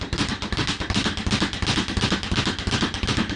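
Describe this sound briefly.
Speed bag being punched continuously against a wooden rebound board.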